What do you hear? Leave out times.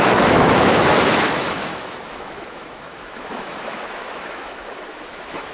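Ocean waves on a shore: a steady hiss of surf.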